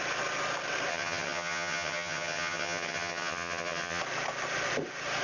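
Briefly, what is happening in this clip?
Turbocharged car engine running loud.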